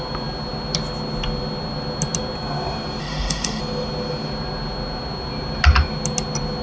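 Computer keyboard keys clicking now and then, several as quick double clicks, with a louder knock about five and a half seconds in, over a faint steady electrical hum.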